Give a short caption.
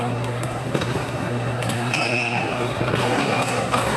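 Table tennis balls clicking off tables and bats, from this and neighbouring tables in a busy hall, over a background murmur of voices and a steady low hum.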